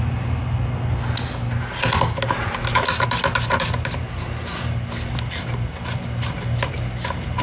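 Irregular light clicks and scratching of hands working an oil catch can under a hood, fitting the canister back together, with a flurry of clicks about two to four seconds in. A steady low hum runs underneath.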